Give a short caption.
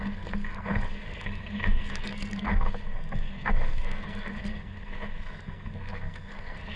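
Kayak moving through choppy, wind-driven water: waves splashing and slapping against the hull, with irregular sharp knocks and surges of splashing.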